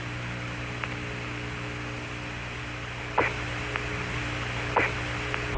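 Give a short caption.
Apollo 15 lunar-surface radio transmission.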